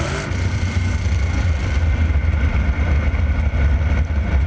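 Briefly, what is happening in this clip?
A 360 sprint car's V8 engine running flat out at racing speed, heard from on board the car. Its pitch rises and falls several times as the throttle comes on and off.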